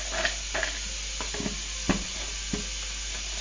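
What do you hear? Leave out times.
Almonds clattering into a plastic storage tub as they are dropped in by hand, a scatter of short clicks and rattles with plastic handling noise over a steady hiss.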